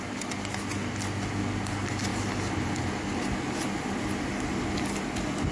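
Scattered small clicks and crinkles of a glossy plastic card packet being handled as a Pokémon card is slid out of it.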